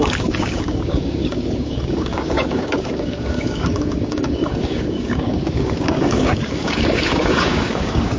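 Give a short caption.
Wind buffeting the microphone as a steady low rumble.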